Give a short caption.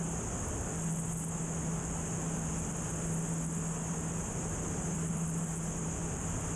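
Single-engine four-bladed propeller airplane in level flight, heard from outside the airframe: a steady engine and propeller hum under a loud, even rush of airflow over the microphone.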